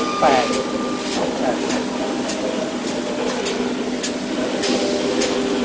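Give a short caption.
Paper tube factory machinery running.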